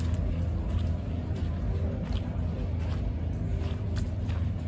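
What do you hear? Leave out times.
Footsteps on a dirt trail covered in dry pine needles, leaves and twigs, heard as scattered light crunches and clicks, over a steady low rumble.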